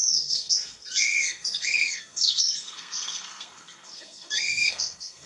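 Small captive finches chirping: short, high, overlapping calls in several bursts, with a quieter stretch in the middle.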